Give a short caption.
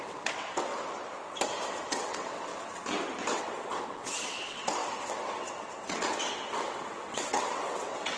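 Tennis rally on an indoor hard court.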